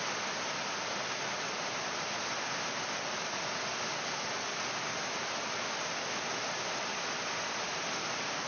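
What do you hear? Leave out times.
North Fork Quinault River rushing over a rocky bed: a steady, loud whitewater rush that holds even throughout.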